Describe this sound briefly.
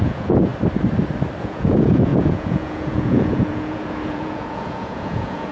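Wind buffeting the microphone in irregular gusts, with an electric train running through on a far track.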